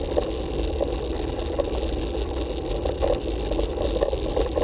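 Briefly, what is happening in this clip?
Road bike rolling along a paved lane, picked up by a handlebar-mounted camera.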